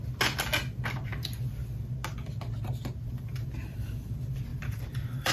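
Clicks and taps of a metal SteelBook case and its Blu-ray discs being handled: a few sharp clicks about half a second in, faint ticks after, and one sharp click near the end, over a low steady hum.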